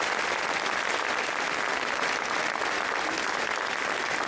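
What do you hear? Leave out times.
Audience applauding.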